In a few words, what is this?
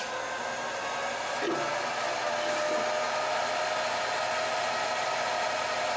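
boost converter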